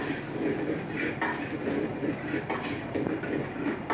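Stir-frying noodles and garlic in a steel wok over a high-flame gas wok burner: the burner runs steadily while the metal ladle scrapes and clanks against the wok several times, with the food sizzling.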